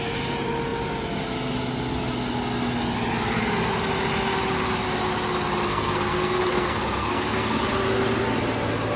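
Truck engine running steadily under load as it tries to climb a rough, raised stretch of dirt track, its pitch sagging slightly partway through.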